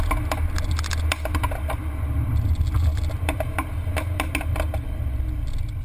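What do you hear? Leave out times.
John Cooper Works exhaust on a MINI Cooper R56 with the 184 hp turbocharged four-cylinder, heard from the twin centre tailpipes while the car is driven. The exhaust note climbs in pitch several times as the revs rise and falls away in brief dips, with wind and road noise over it.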